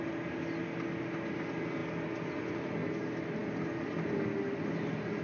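Claas Jaguar 960 self-propelled forage harvester running steadily while working a swath of cut grass for silage, heard from inside the cab: a constant drone of engine and machinery with a few steady hum tones.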